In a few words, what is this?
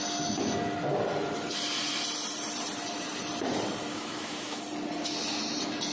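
band saw cutter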